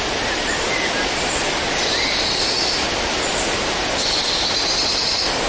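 Outdoor ambience: a steady background hiss with an insect's high buzzing trill coming in bursts of about a second, twice, and a few faint short chirps.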